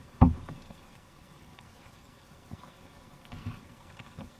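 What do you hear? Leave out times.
Kayak paddling on calm water: soft paddle strokes and light clicks.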